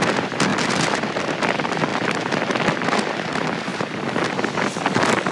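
Wind buffeting the microphone on a moving vehicle: a steady rushing noise broken by many short, sharp gusts.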